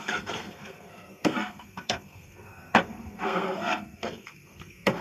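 A utensil clinking and scraping against a cooking pot as boiling dal is stirred, with about five sharp knocks at uneven intervals.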